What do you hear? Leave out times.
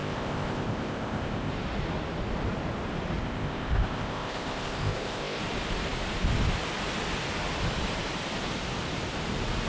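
Steady rushing of the big Gveleti waterfall, a tall mountain falls plunging close by into its rock pool.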